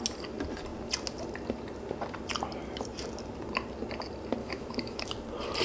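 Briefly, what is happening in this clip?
Close-miked eating: chewing, biting and crunching with many small wet clicks. A few louder bursts stand out.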